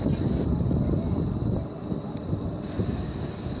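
Wind buffeting the camera microphone outdoors, a loud gusty low rumble over city-square background noise, with a faint steady high whine underneath.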